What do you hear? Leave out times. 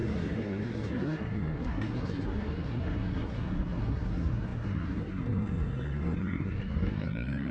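TM Racing 250 motocross bike engine, ridden hard, revving up and down continuously.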